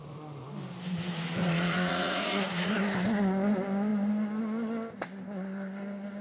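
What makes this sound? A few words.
rally car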